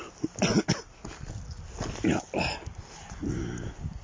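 A man coughing and clearing his throat in several short bursts, the loudest just under a second in.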